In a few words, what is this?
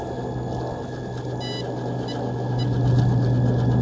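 RC car motor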